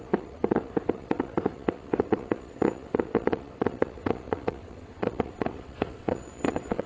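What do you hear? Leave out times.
Fireworks display.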